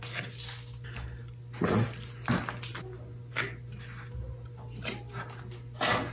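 A steel combination square and pencil being worked against a small wooden block on paper: scattered light taps and knocks as the square is set and shifted and lines are drawn, the sharpest knock near the end, over a steady low hum.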